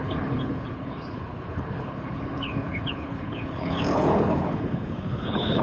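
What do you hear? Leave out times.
Motorbike engine running steadily at an easy cruising pace, with road noise and wind gusting over the microphone now and then.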